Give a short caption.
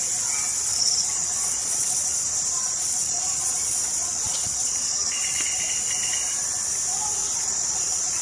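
A steady, high-pitched chorus of insects, with scattered short bird chirps.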